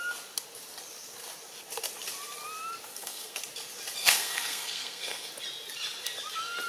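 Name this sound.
animal call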